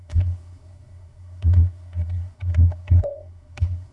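Typing on a computer keyboard: irregular keystroke clicks with low thuds under them.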